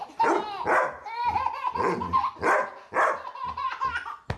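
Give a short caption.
Large black dog barking repeatedly at a baby, who laughs and squeals in between the barks.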